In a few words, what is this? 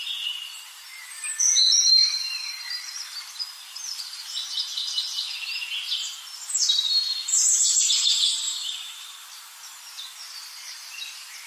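bird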